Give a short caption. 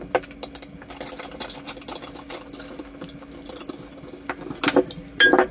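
Scattered metallic clinks and taps of faucet hardware and supply lines against a porcelain sink as a single-handle faucet is fitted.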